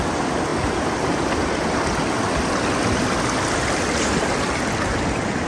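The Salmon River rushing steadily.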